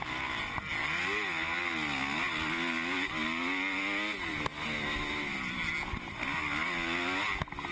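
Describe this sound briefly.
Dirt bike engine revving up and falling back again and again as the rider opens and closes the throttle and shifts through the gears on a motocross track. A few sharp knocks cut in along the way.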